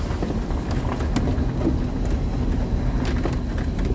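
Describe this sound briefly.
Inside a vehicle crawling along a rough, muddy dirt trail.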